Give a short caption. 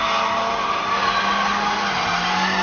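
Car engines held at high revs, rising and falling, while the tyres spin and squeal on asphalt during burnouts and donuts.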